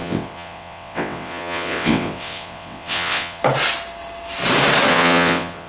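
A few light knocks and clatters of metal parts handled on a wooden workbench, then a loud scrape lasting about a second as the heavy cast-iron frame of a Famco No. 3 arbor press is slid and shifted on the wooden bench top.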